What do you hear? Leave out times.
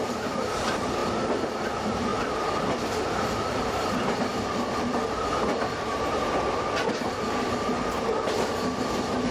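Diesel railcar running at steady speed on a single-track line, heard from the driver's cab: a continuous engine and running-gear drone with a steady whine near the top, over the rumble of wheels on rail, with a few faint clicks.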